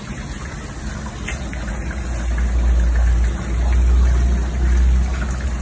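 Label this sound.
water pouring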